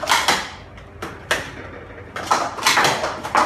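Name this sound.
stacking cups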